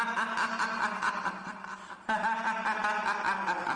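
A woman's high, wavering ghostly laugh, the kuntilanak's drawn-out 'hihihi' cackle, in two long phrases, the second starting about two seconds in. A steady low drone runs beneath it.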